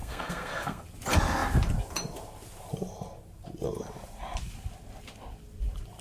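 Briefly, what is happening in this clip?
Microphone or recording setup being handled and adjusted: irregular bumps, rustles and clicks over a steady low hum, while the sound problem is being fixed.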